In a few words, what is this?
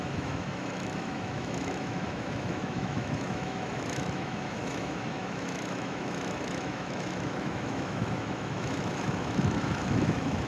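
traffic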